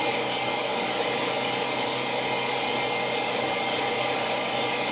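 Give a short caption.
A motor running steadily: a constant mechanical hum with several fixed tones that does not change.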